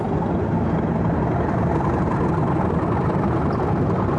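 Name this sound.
locomotive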